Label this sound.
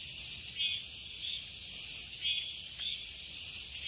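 insects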